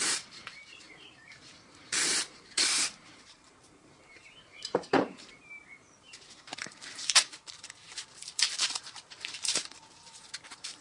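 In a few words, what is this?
spray can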